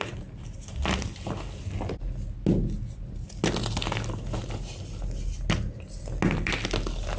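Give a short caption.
Blocks of gym chalk crushed and crumbled in bare hands: a run of irregular, crisp crunches and crackles as chunks snap apart and break down into powder.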